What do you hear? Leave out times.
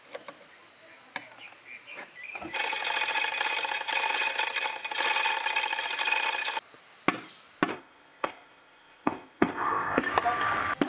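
Metal engine parts and hand tools clinking and knocking during a diesel engine teardown.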